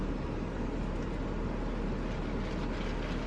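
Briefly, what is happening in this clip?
Steady cabin noise inside a car idling: a constant low hum under an even rush.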